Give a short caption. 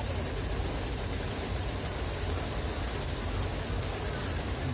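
Steady, high-pitched chorus of summer cicadas, with faint distant voices now and then.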